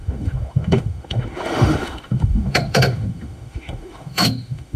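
Three sharp metallic clinks, the loudest about four and a half seconds in and leaving a short ring, over a low rumble of the boat and a brief rushing noise about two seconds in.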